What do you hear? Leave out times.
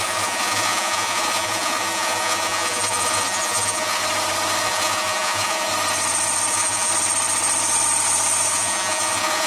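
Chinese mini lathe starting up.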